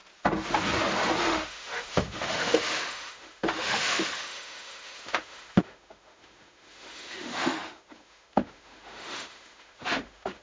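Rustling and scraping of an old sack, rags and a plastic bag being gathered up and dragged across the floor, in several bursts, with a few sharp knocks between them, the sharpest about five and a half seconds in.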